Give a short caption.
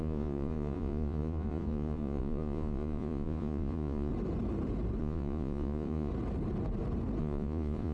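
Steady engine and road noise of a moving vehicle, a loud continuous rumble with no change in pace.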